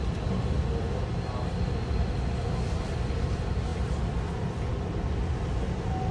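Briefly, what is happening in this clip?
Hankyu 1000 series electric train running at speed, heard from inside the car: a steady low rumble of wheels on rail.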